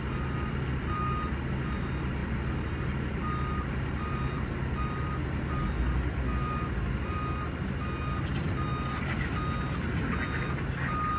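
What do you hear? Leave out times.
Heavy vehicle's backup alarm beeping at an even pace, one pitch, over the low running of diesel engines.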